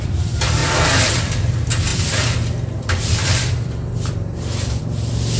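Broom swishing across outdoor floor tiles in a few strokes, over a steady low rumble.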